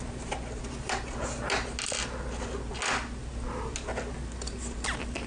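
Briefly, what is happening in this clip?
Plastic Lego Technic pieces clicking and rattling on a tabletop as pins are picked from loose parts and pushed into a Technic frame. The clicks are light and scattered.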